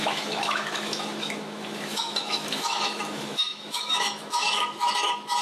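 Boiled black chickpeas and their cooking liquid poured into hot masala in a kadai, sizzling. From about three and a half seconds in, a metal spoon scrapes and knocks against the inside of a black Hawkins pressure-cooker pot to clear out the last chickpeas, in quick ringing clinks.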